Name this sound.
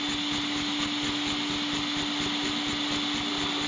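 LEGO vacuum engine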